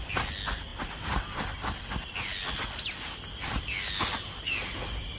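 Tropical rainforest insects: a steady high-pitched buzzing drone, with short falling chirps repeating about twice a second.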